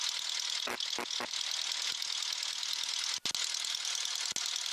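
A Cessna's piston engine idling on the ground, heard inside the cockpit as a fast, even pulsing. A few clicks come about a second in, and the sound drops out briefly about three and a half seconds in.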